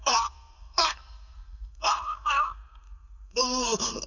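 A man crying out in pain in several short wails, each falling in pitch, with a longer cry about two seconds in and another near the end.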